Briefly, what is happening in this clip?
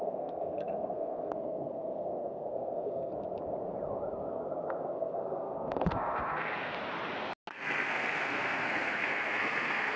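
River water heard through a camera held underwater.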